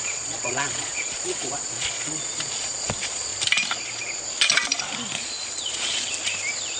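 Steady high-pitched drone of insects in the riverside trees, with a few sharp scraping strikes of a digging blade into riverbank gravel about three and a half and four and a half seconds in.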